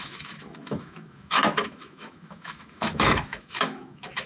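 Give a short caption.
Irregular metal clinks, knocks and scraping as a screwdriver pries the wire bail clip off and the stamped-steel valve cover is worked loose from the cylinder head of an air-cooled VW engine.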